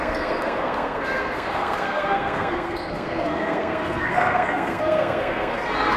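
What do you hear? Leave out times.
Basketball gym ambience: a crowd's voices murmuring and calling out in a large hall, with a basketball being dribbled on the hardwood court.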